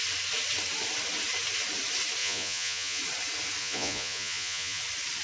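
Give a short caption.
Diced potatoes and chopped tomatoes frying in oil in a kadhai, sizzling steadily as a constant high hiss.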